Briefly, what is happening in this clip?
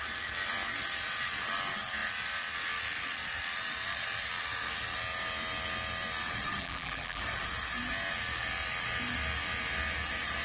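Cordless electric beard trimmer buzzing steadily as it cuts through a full beard.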